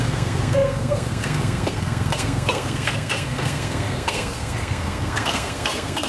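A utensil stirring and clattering in a cooking pan with a light sizzle of frying, many short clicks and knocks over a steady low hum.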